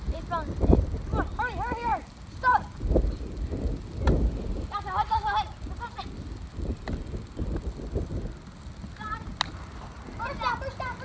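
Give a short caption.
Children's voices calling out indistinctly across an open field during play, over an uneven low rumble.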